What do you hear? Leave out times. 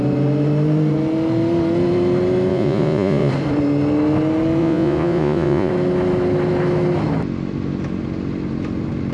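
Sport motorcycle engine under acceleration.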